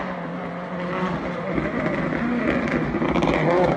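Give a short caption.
World Rally Car's turbocharged four-cylinder engine accelerating hard up through the gears, its pitch climbing and dropping with each quick upshift.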